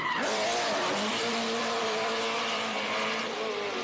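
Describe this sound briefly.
A car engine revving hard under drifting, its pitch dipping and climbing, with tyres squealing and scrubbing.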